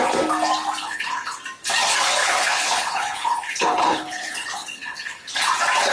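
Water poured from a plastic jug over a potted phalaenopsis orchid, splashing into a bowl of water below, in a few pours with brief breaks between them.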